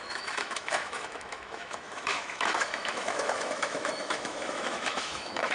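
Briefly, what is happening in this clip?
Skateboard wheels rolling over stone paving, with sharp clacks of the board striking the ground.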